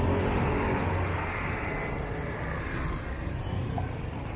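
Street noise dominated by a steady low rumble of motor vehicles going by, with an engine's pitched hum standing out in the first second or so.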